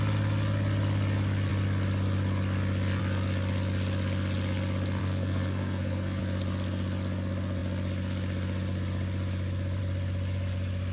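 Atlas Bosbok light aircraft's six-cylinder piston engine and propeller running at a steady pitch, gradually getting quieter.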